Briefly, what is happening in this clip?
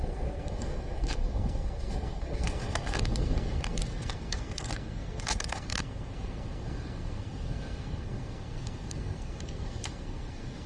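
Chicago 'L' rapid-transit trains running on the rails.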